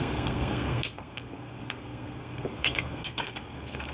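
Small plastic and metal clicks as a Photon Freedom keychain light's battery compartment is pried open with a pen-cap tool. There is one sharp snap about a second in, then a cluster of clicks near three seconds with a brief metallic ring as the coin-cell battery is handled.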